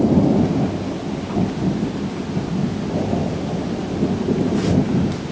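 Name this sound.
thunder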